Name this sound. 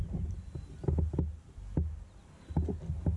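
waves on kayak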